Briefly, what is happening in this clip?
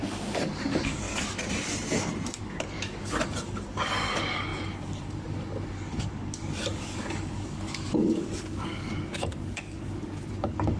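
Scattered clicks, knocks and scraping of a screwdriver and pliers against plastic wheel-arch trim and liner fasteners as they are worked loose.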